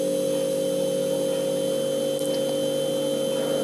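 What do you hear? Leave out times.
Steady low hum made of several constant tones.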